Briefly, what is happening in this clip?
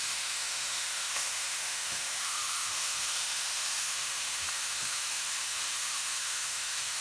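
Pork chops frying in oil in a pan: a steady sizzle, with a few faint taps.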